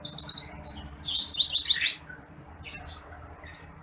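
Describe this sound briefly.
Branjangan apung (titimplik), a lark, singing.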